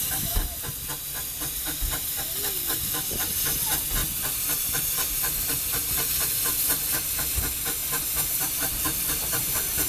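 Narrow-gauge steam locomotive on the move: a steady steam hiss with a fast, even beat of about five strokes a second, and a few low knocks about a second and a half to three seconds apart.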